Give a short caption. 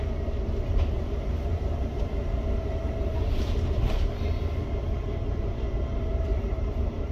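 Volvo B9TL Wright Gemini double-decker bus on the move, heard from the upper deck.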